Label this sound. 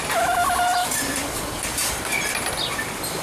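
chicken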